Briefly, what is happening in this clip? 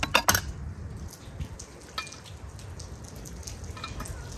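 Raw chicken being cut up with a knife on a wooden board and the pieces handled into a bowl: soft wet squishes and scattered light knife and dish clicks.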